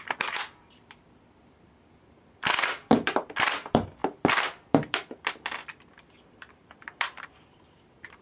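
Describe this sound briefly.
Marushin gas-operated UZI airsoft submachine gun firing its plastic cartridges in many short bursts of rapid shots, its blowback bolt clacking with each shot.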